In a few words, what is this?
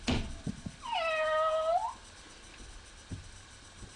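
cat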